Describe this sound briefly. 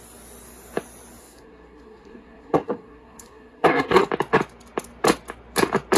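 Zenith Trans-Oceanic H500 tube radio.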